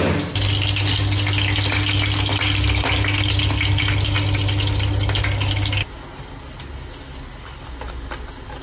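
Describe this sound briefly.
Kitchen handling sounds.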